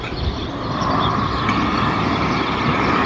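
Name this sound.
engine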